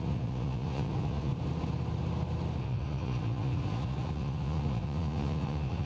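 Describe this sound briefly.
Dirt-track race car engine running loud at racing speed, heard from inside the cockpit.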